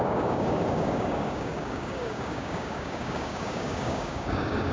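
Bellagio fountain water crashing back down into the lake after a burst of jets: a loud rushing wash at the start that fades over about two seconds into a steady hiss of falling spray.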